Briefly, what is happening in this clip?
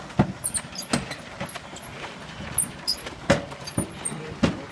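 A riding lawn mower on knobby tyres, its differential case broken, being pushed by hand over a gravel alley: tyres crunching with irregular knocks and clunks from the mower. Small birds chirp throughout.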